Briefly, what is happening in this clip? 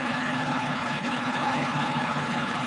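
BTU/RTC PV-609 solar furnace running.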